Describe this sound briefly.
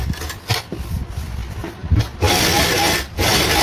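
Domestic straight-stitch sewing machine stitching in about ten short runs, stopping and starting between them as the cloth is turned to follow a curved pattern.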